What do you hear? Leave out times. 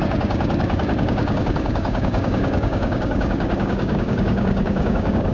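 1958 Lanz Bulldog D2416's 2.6-litre single-cylinder two-stroke hot-bulb diesel running steadily under load, pulling a two-furrow plough through the soil, with a fast, even pop-pop-pop beat.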